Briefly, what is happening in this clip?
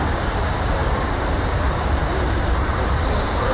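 Steady rushing background noise with faint voices now and then.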